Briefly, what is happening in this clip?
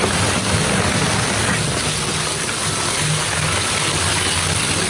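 Dual-shaft shredder (CM H-50, 50 hp) with its counter-rotating knife shafts chewing through a roll of die-cut sandpaper trim: a loud, continuous grinding churn over a low machine hum.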